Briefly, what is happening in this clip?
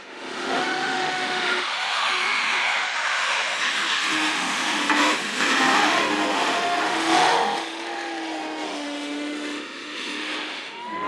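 Engines of the event vehicles, a school bus among them, running and revving as they drive the track, mixed with shouting and voices from the crowd. The sound drops out briefly several times.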